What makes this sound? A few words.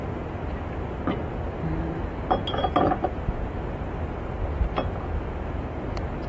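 glass jar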